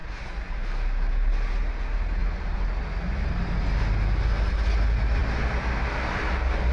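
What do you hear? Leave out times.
A dump truck's diesel engine running steadily as the truck drives, heard from inside the cab with road noise.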